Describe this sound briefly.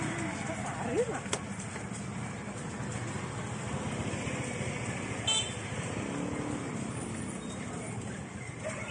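Busy street ambience: chatter of people walking along the lane mixed with motorbike and traffic noise.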